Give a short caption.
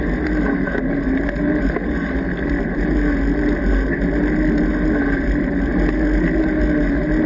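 Mountain bike tyre humming on asphalt in a steady drone that wavers slightly in pitch, with wind rumbling on the camera microphone.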